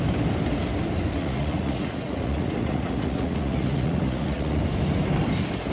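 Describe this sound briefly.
Freight cars of a CSX train rolling past close by with a steady rumble.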